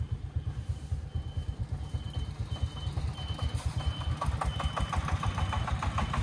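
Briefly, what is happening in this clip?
Single-cylinder diesel engines of three-wheeled công nông farm trucks chugging along while hauling building materials, heard from a motorbike riding close behind and alongside.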